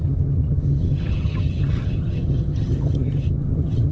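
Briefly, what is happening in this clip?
Wind buffeting the microphone on an open kayak: a steady low rumble, with short stretches of higher hiss coming and going.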